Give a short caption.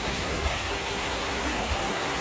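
River water rushing over rock rapids built where a dam was removed, a steady rush of whitewater below a bridge.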